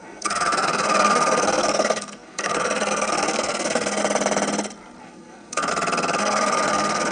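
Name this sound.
disc sander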